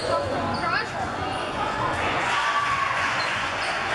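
Basketballs bouncing on a sports-hall floor amid a steady hubbub of overlapping voices and calls, echoing in the large indoor hall.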